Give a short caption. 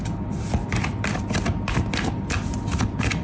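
A deck of tarot cards being shuffled by hand.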